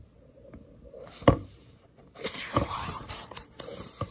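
Pages of a paper book being turned by hand: a sharp tap about one and a half seconds in, then a couple of seconds of paper rustling with small clicks.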